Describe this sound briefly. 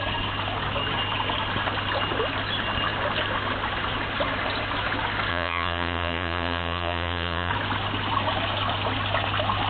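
Water from a garden water feature trickling and splashing steadily off a stone lantern fountain, over a constant low hum.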